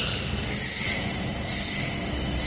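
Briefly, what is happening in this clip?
Recorded cicada and cricket calls.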